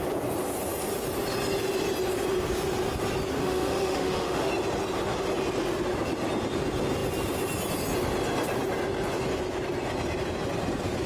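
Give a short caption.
Freight train cars loaded with trailers and containers rolling past at speed: the steady rumble of steel wheels on rail, with a constant hum beneath and short high wheel squeals now and then.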